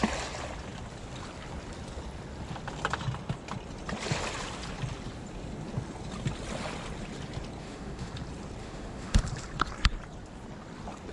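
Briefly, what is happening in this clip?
Small waves lapping at a rocky shore, with wind on the microphone. Scattered rustles and knocks from handling the fishing rod and camera break in.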